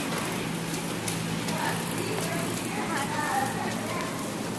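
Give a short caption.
Horse trotting on soft sand arena footing: muffled hoofbeats over a steady low hum.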